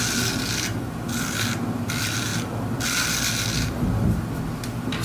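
Vintage 5/8 Kinfolks straight razor scraping through lathered stubble on the neck and jaw in about five short strokes, each a dry rasping hiss with brief pauses between.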